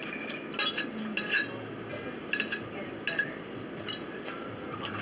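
Metal fork clinking and tapping against a ceramic dinner plate while picking up food. There are several short sharp clinks, the loudest between a half and one and a half seconds in, then lighter ones about once a second.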